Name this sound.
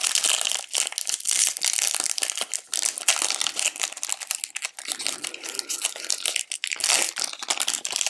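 foil wrapper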